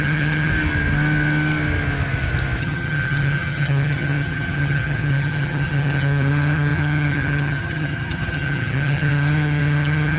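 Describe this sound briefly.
Snowmobile engine running under way, heard from the seat behind the driver.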